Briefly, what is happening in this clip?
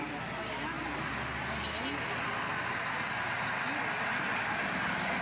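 Indistinct voices of onlookers talking in the background over a steady outdoor hiss of noise, picked up on a phone's microphone.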